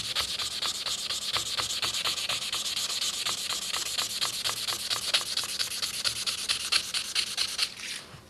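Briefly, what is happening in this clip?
Sandpaper rubbing on the steel blade face of a Victorinox chef's knife in quick back-and-forth strokes, polishing out scratches. The strokes come in four bouts, with short pauses between them.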